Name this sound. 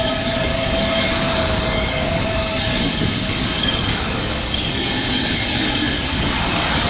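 train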